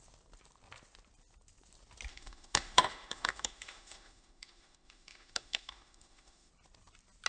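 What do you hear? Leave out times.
Red deer feeding at a hay bale and wooden feeder in snow.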